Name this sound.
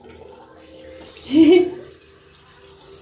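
faucet water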